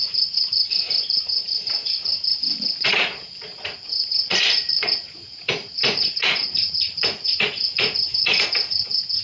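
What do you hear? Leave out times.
A cricket chirping in a steady, rapid pulsed trill that breaks off briefly now and then. Over it, a dog eating from a plastic bowl makes irregular sharp clicks and knocks, which are the loudest sounds.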